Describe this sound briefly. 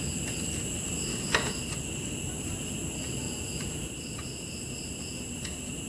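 Insects chirping in short repeated pulse trains over steady high ringing tones, with a few sharp light metal clicks and taps from a screwdriver being handled against a metal TV chassis.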